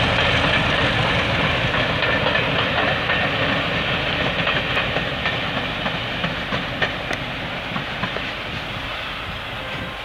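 A passenger train's coaches run past, their wheels clicking irregularly over rail joints above a low rumble. The sound fades steadily as the train moves away.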